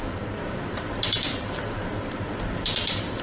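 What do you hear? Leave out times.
Socket wrench ratchet clicking in three short strokes of about three clicks each, tightening the bottom bolt of a motorcycle fork leg.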